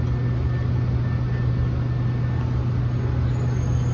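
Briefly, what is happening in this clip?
Street traffic at a city intersection.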